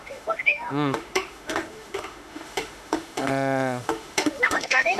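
Metal slotted spatula stirring onions frying in oil in a stainless steel kadai: steady sizzling with repeated sharp clicks and scrapes of the spatula against the pan. A short pitched voice sound comes about three and a half seconds in.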